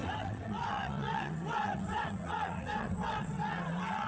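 A volleyball team huddled and chanting in unison: a quick run of shouted group calls, about three a second, as in a team cheer before play.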